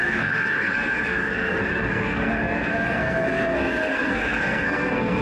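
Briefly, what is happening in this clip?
Steel wheels of the Disneyland Railroad train squealing against the rails: a loud, steady, high screech that wavers slightly in pitch and never lets up.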